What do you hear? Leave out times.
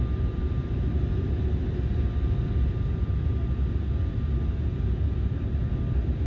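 Steady cabin noise of a jet airliner descending on approach, heard from a window seat over the wing: a loud, even low rumble of the engines and rushing air, with a faint steady whine above it.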